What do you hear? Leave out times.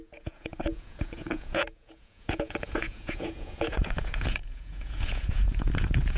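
Knocks, clicks and scrapes of a camera being shifted about on a car's dashboard.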